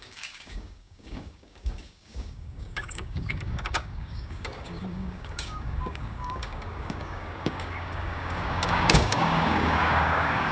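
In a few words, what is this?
door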